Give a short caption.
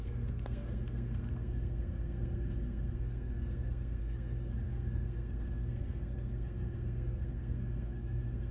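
Steady low machine hum.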